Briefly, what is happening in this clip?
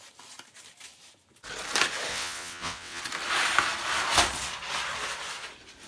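Brown embossed kraft packing paper being handled, crinkled and torn as it is unwrapped, in irregular rustles and crackles.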